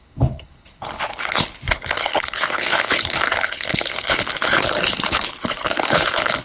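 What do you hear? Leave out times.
Foil wrapper of a Topps Chrome baseball card pack being torn open and crinkled by hand.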